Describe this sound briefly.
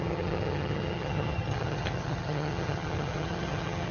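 Bobcat T190 compact track loader running steadily under load while it drives a hydraulic soil conditioner whose spinning drum churns the infield clay. The engine note shifts a couple of times, and a few sharp clicks come through.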